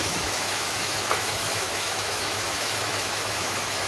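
Oil sizzling steadily in a wok on a gas burner, with one light tap about a second in.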